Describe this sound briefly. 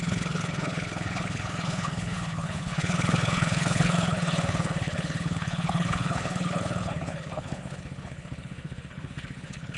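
The small single-cylinder four-stroke engine of a Coolster ATV-3125XR-8U 125cc quad running steadily while it is ridden. It grows louder and quieter several times.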